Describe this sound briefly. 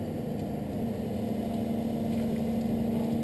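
LiuGong hydraulic excavator engine running under working load, heard inside the cab as a deep rumble with frequent sharp knocks and cracks.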